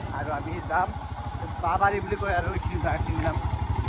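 Engine of a small vehicle running with a rapid, even firing beat, getting a little louder in the second half as the ride goes on. Voices talk over it.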